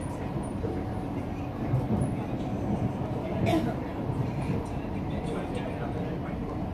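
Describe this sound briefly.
Steady running noise of an MRT train heard from inside the carriage: low rumble with wheel-on-rail noise as it travels along the elevated track.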